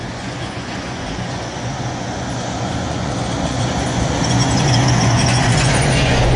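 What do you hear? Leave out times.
A road vehicle approaching on the highway.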